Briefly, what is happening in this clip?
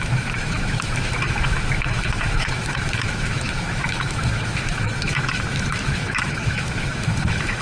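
Underwater sound heard through the camera.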